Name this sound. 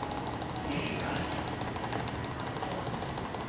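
computer mouse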